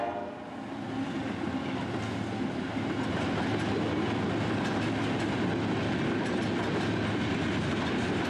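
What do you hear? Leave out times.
Diesel locomotive air horn sounding long blasts for a grade crossing.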